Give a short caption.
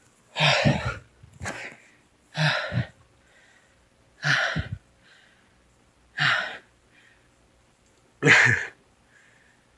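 A person breathing heavily.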